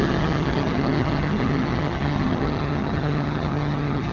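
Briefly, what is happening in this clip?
Street traffic.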